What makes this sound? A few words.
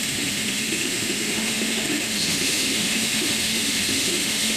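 water tap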